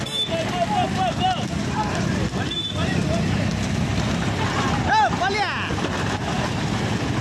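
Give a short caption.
Motorcycles riding alongside racing bullock carts: a steady rush of engine and road noise.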